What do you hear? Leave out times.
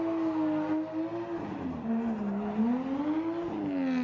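Turbocharged 1JZ inline-six in a Nissan S13 drift car revving hard during donuts.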